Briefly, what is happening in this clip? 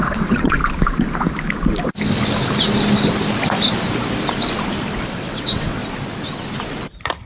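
Small waves lapping on a rocky lakeshore.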